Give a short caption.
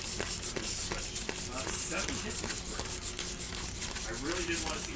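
A stack of trading cards being thumbed through by hand: card stock sliding and flicking card over card in quick, irregular soft clicks, over a faint steady hum.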